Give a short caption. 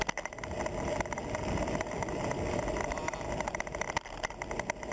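Wind buffeting and road rumble on a handlebar-mounted camera on a road bicycle moving at speed, with a constant fine rattle from the mount shaking over the path surface.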